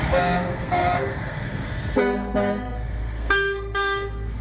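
Vehicle horns honking in quick double toots, three pairs in a row, each pair at a different pitch, over the low rumble of idling engines.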